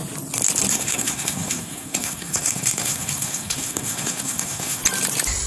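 Brake fluid being drawn out through the rear brake's bleed nipple and tube during bleeding: a faint hiss with scattered small clicks and taps, a handful of them in the second half.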